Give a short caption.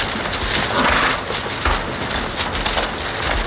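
A group of horses moving slowly through brush and undergrowth: a dense rustle with many small hoof clicks and knocks.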